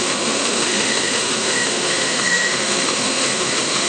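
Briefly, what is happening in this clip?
Bandsaw running and cutting through a block of two-by-four softwood, a steady loud machine noise whose tone shifts as the wood is fed into the blade.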